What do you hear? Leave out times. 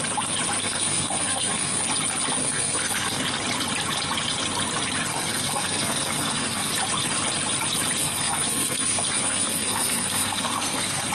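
Aquarium water trickling steadily, with fine crackles throughout.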